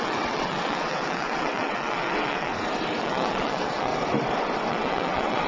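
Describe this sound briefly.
Handheld gas torch flame burning with a steady hiss, heating fluxed copper elbow joints for sweat-soldering.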